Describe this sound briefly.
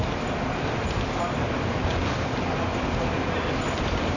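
Steady engine and road rumble of a city transit bus, heard from inside the passenger cabin.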